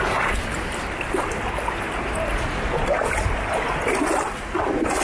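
Shallow seawater at the shoreline sloshing and trickling, with soft, irregular splashes about once a second.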